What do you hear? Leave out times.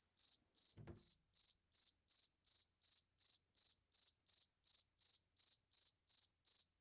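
Male cricket stridulating, rubbing its raised forewings together.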